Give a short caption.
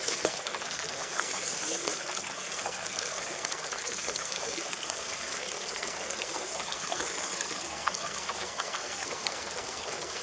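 Shallow, rocky stream trickling and babbling steadily.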